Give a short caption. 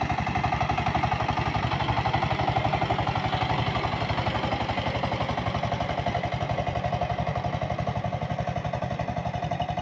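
Single-cylinder diesel engine of a two-wheel walking tractor (power tiller) running steadily under load as its rotary tiller churns soil.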